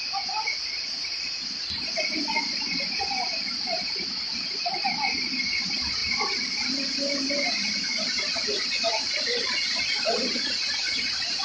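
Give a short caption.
Steady, high-pitched chorus of forest insects, with short calls now and then underneath.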